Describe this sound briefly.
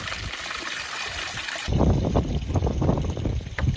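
Spring water pouring and splashing from a spout over a basket of greens being rinsed.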